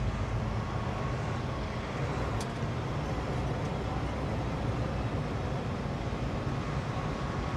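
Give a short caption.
A semi truck's diesel engine running, with tyre and road noise, heard from inside the cab as the truck rolls slowly. The low engine noise holds steady throughout.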